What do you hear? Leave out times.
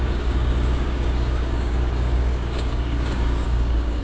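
Zetor 7211's 3.6-litre four-cylinder diesel engine running steadily under way, heard from inside the tractor cab.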